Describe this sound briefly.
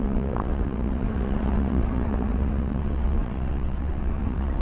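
City street traffic: steady road noise with a low rumble of passing vehicles.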